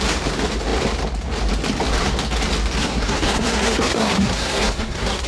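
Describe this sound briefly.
Plastic packaging crinkling and rustling as a plastic-bagged model plane fuselage is worked loose and lifted out of its shipping box.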